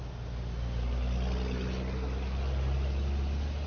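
A motor engine running steadily at a low pitch, with the noisy rush of floodwater underneath; it cuts off abruptly near the end.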